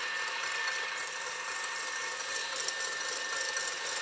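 Electric stand mixer running steadily at speed, its whisk beating egg whites and sugar toward stiff meringue peaks; the motor gives an even whir with a constant high whine.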